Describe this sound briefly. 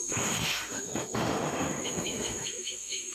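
A steady, high-pitched chorus of crickets or similar insects.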